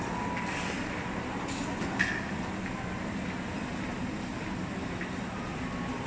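Steady rumbling background noise with a low hum, and a single sharp click about two seconds in.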